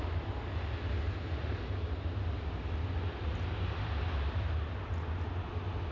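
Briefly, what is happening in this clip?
Airbus A380-841's four Rolls-Royce Trent 900 turbofans running steadily at taxi power as the airliner turns onto the runway: a loud, deep rumble with a broad hiss over it.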